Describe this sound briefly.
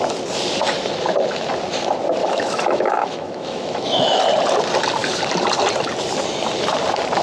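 Water splashing and scattered clicks and knocks at the side of a kayak as a hooked flathead is reeled in and scooped into a landing net.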